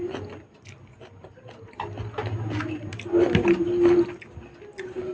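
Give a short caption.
Close-up eating sounds of rice and curry being eaten by hand: chewing, wet mouth clicks and soft lip smacks, with a faint steady hum coming and going.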